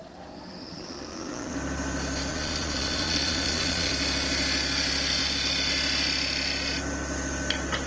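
Wood lathe switched on with a click, its motor whine rising as it spins up over about two seconds. It runs steadily while a detail tool takes a tiny bit more off a lidded box's tenon. It is switched off near the end and winds down.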